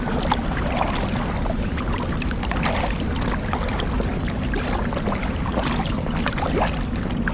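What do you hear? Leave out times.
Water splashing and lapping against an inflatable kayak out on the sea, with many small irregular splashes over a steady low hum.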